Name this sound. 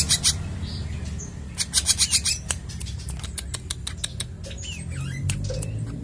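songbird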